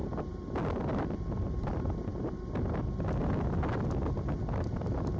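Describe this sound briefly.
Wind buffeting the microphone over the steady running of the icebreaking sightseeing ship Aurora's engines, with a faint steady hum.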